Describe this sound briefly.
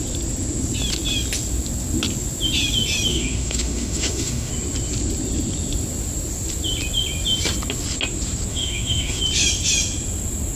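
Garden ambience.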